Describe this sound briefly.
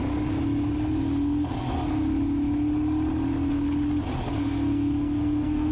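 Royal Enfield Himalayan's 411 cc single-cylinder engine accelerating hard through the gears on the stock fuel mixture, without a Booster Plug.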